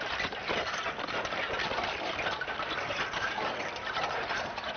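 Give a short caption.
Experimental harsh-noise / musique concrète recording: a dense, churning mass of noise crowded with small clicks and crackles, holding a steady level without pauses.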